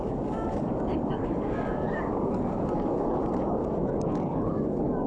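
Jet engines of a formation of BAE Hawk T1 trainers flying overhead: a loud, steady rushing noise that holds level. Faint voices come through about a half to two seconds in.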